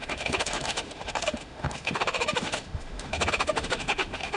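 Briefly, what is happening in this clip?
Hex driver turning the small beadlock-ring screws of a 1.9-inch steel beadlock wheel by hand.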